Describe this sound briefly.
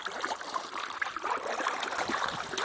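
Double-bladed paddle strokes pulling a canoe through calm river water: repeated splashing and dripping in uneven runs with short pauses between.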